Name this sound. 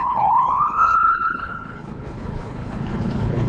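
siren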